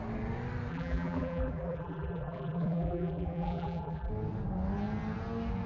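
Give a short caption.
Several car engines revving up and down one after another and over each other without pause, with tire squeal, as from cars being driven hard on a track.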